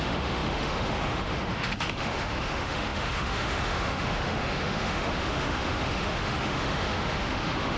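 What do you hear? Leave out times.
Road and wind noise of a Jeep Wrangler JKU driving a rough road, picked up by a camera under the vehicle beside the front wheel.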